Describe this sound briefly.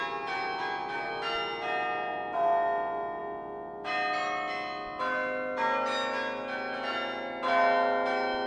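Laura Spelman Rockefeller Memorial Carillon's bells played from the baton keyboard: a quick run of struck notes, many ringing on and overlapping one another.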